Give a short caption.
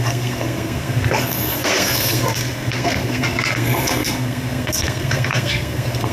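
Plastic back cover of a Vivo Y11 phone clicking as it is pressed and snapped onto the frame: a series of small scattered clicks over a steady low hum.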